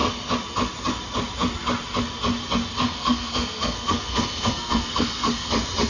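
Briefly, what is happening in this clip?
Steam locomotive working steadily.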